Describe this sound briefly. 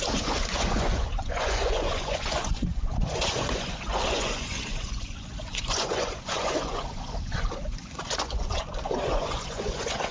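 Sea water sloshing and splashing against a small boat in irregular surges, over a steady low rumble.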